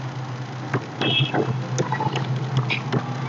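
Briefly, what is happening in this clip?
Computer keyboard keystrokes: scattered, irregular clicks as text is typed, over a steady low hum.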